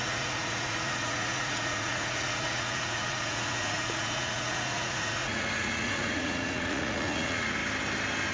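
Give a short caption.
Small petrol engine of a roller concrete screed running at steady speed.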